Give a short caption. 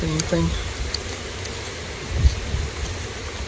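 Metal hive tool prying and scraping at a stuck honey frame in a beehive.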